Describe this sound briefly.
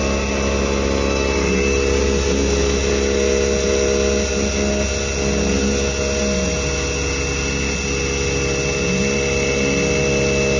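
CNC-converted Clarke CMD300 mini mill running, its spindle humming steadily as an 8 mm ball nose cutter 3D-contours a connecting rod under coolant.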